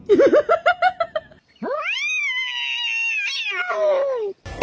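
Cat meowing: a quick run of about eight short chirping meows, then after a pause one long drawn-out yowl that rises, holds and falls away. Near the end, knocks and a steady tone take over.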